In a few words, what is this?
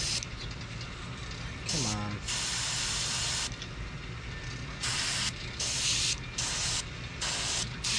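airbrush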